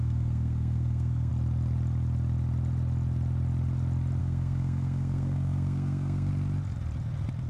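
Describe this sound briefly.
Kawasaki W800 Street's air-cooled parallel-twin engine running through its stock exhaust while riding along.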